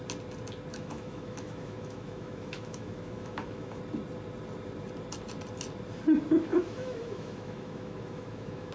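Light clicks and scratches of a kitten batting a dangling plush toy mouse on a carpeted, sisal-wrapped cat tree. About two-thirds through come three quick, short voiced sounds, louder than anything else.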